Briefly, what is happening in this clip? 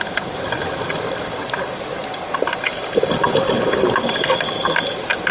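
Scuba diver's regulator breathing, heard underwater.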